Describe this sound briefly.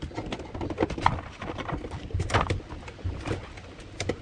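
Plastic cable tie and wire scraping and rustling against the sheet-metal holes of a car's trunk lid as they are fished through, with irregular small clicks and taps.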